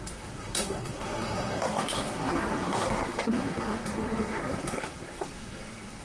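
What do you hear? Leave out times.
Metal spatula clanking and scraping against a wok during stir-frying over a gas flame.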